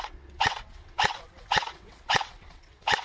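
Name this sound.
airsoft rifle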